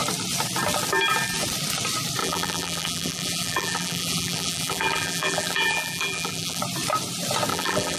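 Diced onion and chopped pieces of fried pork belly (lechon kawali) sizzling as they fry in a pot, under a steady hiss. A wooden spatula scrapes and knocks against the bottom of the pot in repeated short, irregular strokes as the food is stirred.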